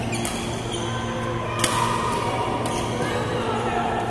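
Badminton rackets striking a shuttlecock in a doubles rally: sharp hits about half a second in and near two seconds, with a fainter one near three seconds, over a steady hall hum and distant voices.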